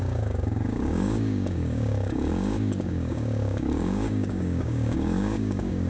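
2019 CF Moto 450L ATV's single-cylinder engine running just after its service, blipped up and down about five times, each rev rising and falling in pitch over a steady idle.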